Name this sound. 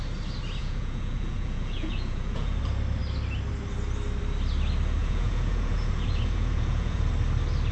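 truck engine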